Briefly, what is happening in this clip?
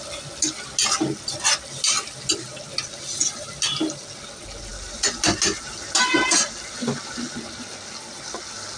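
A spoon stirring a kadai of simmering prawn curry, with irregular clinks and scrapes against the pan over a steady faint sizzle of the curry.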